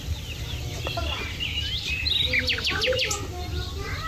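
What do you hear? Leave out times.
Songbirds chirping and singing, with several rapid trills now and then, over a steady low hum.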